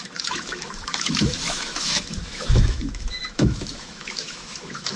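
Clicks, knocks and water sloshing at a small boat's side as a hooked hairtail is lifted from the water on rod and line, with a few dull thumps.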